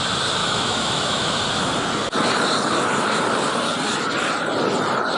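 Propane roofing torch burning steadily with a loud rushing roar, heating torch-down modified-bitumen roll roofing so it melts onto the base layer. The roar starts abruptly right at the beginning.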